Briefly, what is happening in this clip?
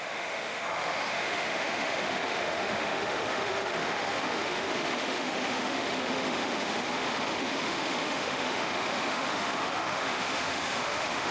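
KTT double-deck through train running non-stop through the station at speed.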